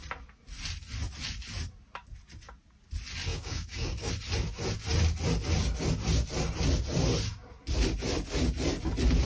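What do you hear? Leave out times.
Small microfiber paint roller rubbing back and forth over wet paint on a panel door, in repeated strokes with a few short pauses. In between, a paint brush is stroked along the door's panels.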